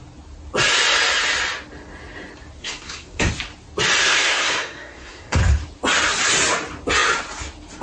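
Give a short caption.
A person breathing hard with exertion during a floor-based bodyweight movement routine.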